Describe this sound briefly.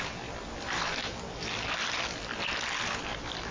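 Irregular rustling and crunching in about five separate bursts, typical of movement through dry brush or vegetation.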